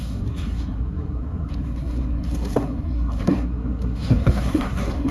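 Soft handling noises of a ribbon being pulled off a cardboard gift box and the box being lifted and moved, with faint rustles and a few light knocks, about three seconds in and again near the end, over a low room hum.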